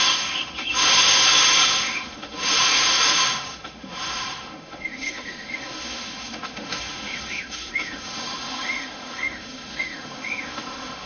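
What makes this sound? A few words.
birds and hiss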